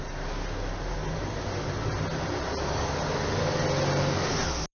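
Engine and road noise heard from inside a moving vehicle, steady and getting a little louder near the end, then cutting off suddenly.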